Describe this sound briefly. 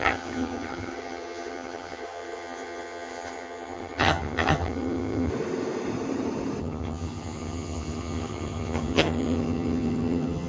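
Excavator loading a dump truck.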